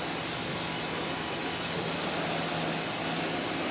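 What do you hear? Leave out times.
Sun Joe SPX-9009-PRO electric pressure washer running steadily, its motor-pump giving a constant hum under the hiss of the high-pressure spray striking a metal kitchen hood filter.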